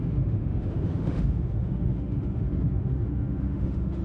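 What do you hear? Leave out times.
Steady low rumble of a running car.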